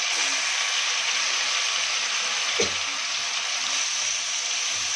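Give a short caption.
Marinated chicken sizzling steadily in hot oil in a kadhai as more pieces are dropped in by hand.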